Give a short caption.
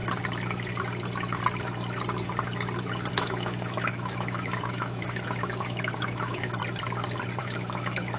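Aquarium air bubbles rising from a bubble curtain and breaking at the water surface, a steady fizzing and gurgling of water, with a constant low hum underneath.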